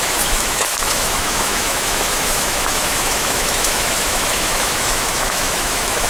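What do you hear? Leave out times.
Temperate rainforest ambience: a steady, soft, rain-like hiss with a few scattered light ticks at irregular moments.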